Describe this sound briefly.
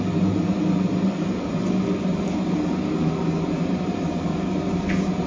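A steady low mechanical hum with several unchanging tones above it.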